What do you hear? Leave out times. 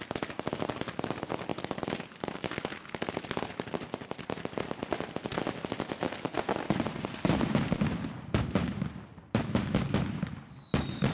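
Daytime fireworks firing.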